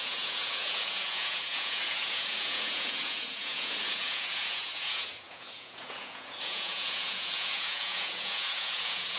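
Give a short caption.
Gravity-feed paint spray gun hissing steadily with compressed air as it sprays paint.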